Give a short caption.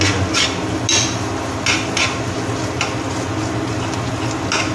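Squid and onions frying in a nonstick pan with a steady low sizzle, while a metal spoon stirs them, clinking and scraping against the pan about a dozen times at irregular intervals.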